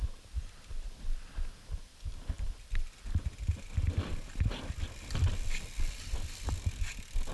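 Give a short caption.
Mountain bike riding down a rooty dirt trail: irregular low thuds and rumble as the wheels hit bumps, with sharper clicks and rattles from the bike.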